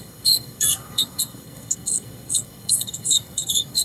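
Marker squeaking on the glass of a lightboard as a word is written, in a quick, irregular run of short high-pitched squeaks.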